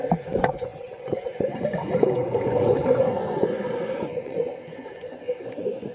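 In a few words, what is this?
scuba bubbles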